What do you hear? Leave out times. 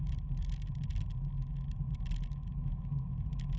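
Wind rushing over the microphone of a camera on a racing bicycle moving at speed with a group of riders: a steady low rumble mixed with tyre and road noise.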